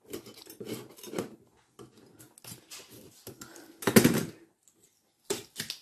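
Handling noise at a workbench: scrapes, rustles and small clicks as a taped-down wooden forming tool is pried loose with a bladed hand tool. There is a louder half-second clatter about four seconds in, as the hand tool is laid down on the table.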